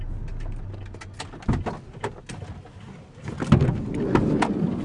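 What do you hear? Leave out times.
Camera handling noise: knocks, clicks and rubbing on the microphone as the camcorder is moved about and covered.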